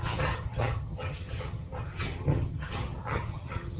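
A pug and a large husky-type dog playing over a plush toy: a run of short dog play noises several times a second, with one heavy thump about two and a half seconds in.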